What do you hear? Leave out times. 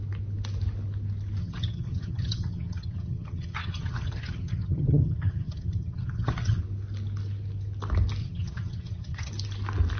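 Soft slime being squeezed, kneaded and stretched by hand: irregular wet squelches and sticky pops, a few louder ones, over a steady low hum.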